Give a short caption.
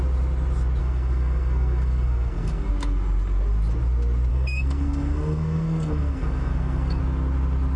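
A loader's engine running hard and steadily, its revs dropping and rising again several times as the machine works its bucket, loading agricultural gypsum into a spreader. A few faint short squeaks sound over it.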